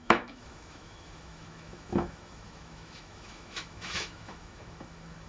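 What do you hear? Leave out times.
Carving gouge struck with a mallet, cutting into a carved wooden board.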